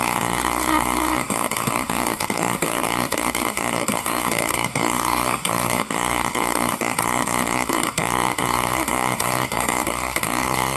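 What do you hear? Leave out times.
Nova-1 4.5cc side-port model diesel (compression-ignition) engine running at speed, spinning a 14x7 propeller.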